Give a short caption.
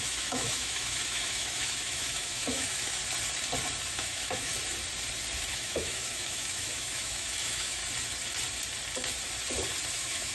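Shredded carrots and onions sizzling in oil in a frying pan while a wooden spatula taps and scrapes them in and stirs.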